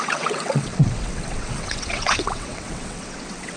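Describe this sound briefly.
Canoe paddle strokes in calm water, with water dripping and swirling around the hull.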